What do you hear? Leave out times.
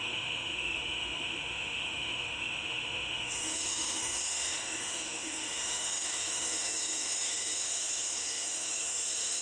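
Electric wet masonry saw cutting an 8-inch concrete block.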